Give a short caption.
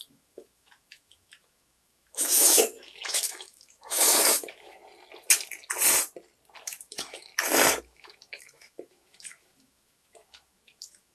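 Close-up eating sounds of jjajang ramen.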